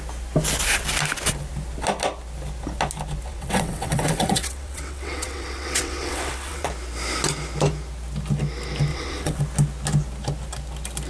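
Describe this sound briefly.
Irregular clicks, taps and short scrapes of a circuit board and its wiring being handled and worked loose from a cassette deck's metal chassis, over a steady low hum.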